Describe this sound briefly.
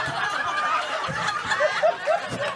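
Comedy club audience laughing hard together, a dense, sustained wave of overlapping laughter from many people.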